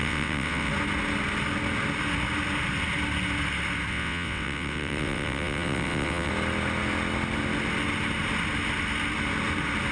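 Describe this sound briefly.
On-board sound of a KTM SMT motorcycle's engine under way with heavy wind noise.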